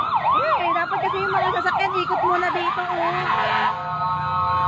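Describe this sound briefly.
Fire truck sirens, more than one at once, sounding continuously.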